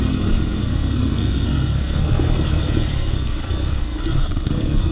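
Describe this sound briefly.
Honda Tornado 293cc single-cylinder four-stroke dirt bike engine running under changing throttle on a rough trail.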